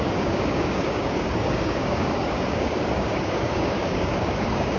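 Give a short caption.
River water flowing steadily, an even rush of water that does not change.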